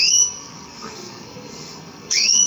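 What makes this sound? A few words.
canary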